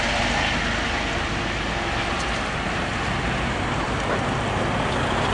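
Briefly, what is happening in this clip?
Trauma helicopter flying overhead and climbing away.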